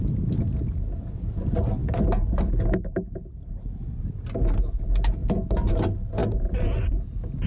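Wind rumbling on the microphone in open water, with irregular knocks and rattles from a fish and gear being handled on a plastic kayak. Two short hisses come near the end.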